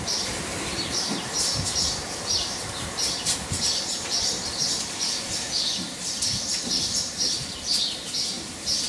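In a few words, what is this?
bird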